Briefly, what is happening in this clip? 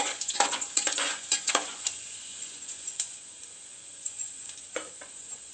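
Whole spices (bay leaves, cinnamon, cloves) sizzling in hot mustard oil in a metal pot.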